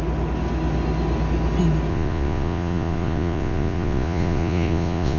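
A steady low hum and hiss, with a faint constant tone above it.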